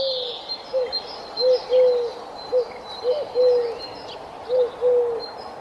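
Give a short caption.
Birds calling in open parkland.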